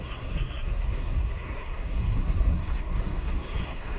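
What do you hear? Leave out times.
Footsteps through dry grass and reeds at the water's edge, with reed stems and leaves brushing and rustling as the walker pushes through.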